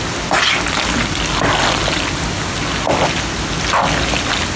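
A spoon stirring thick, sauced pasta and shredded cheese in a metal pot: about four short, wet squelching strokes over a faint hiss from the pan.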